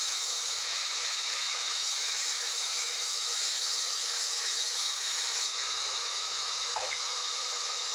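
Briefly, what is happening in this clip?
Vertical band saw cutting lengthwise through a mahogany log: a loud, steady high-pitched hiss of the blade running through the wood.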